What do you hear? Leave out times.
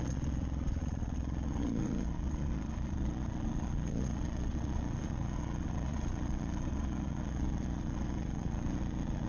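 Dirt bike engine running under way on a rough trail, its revs rising and falling, with a few short knocks over the ground.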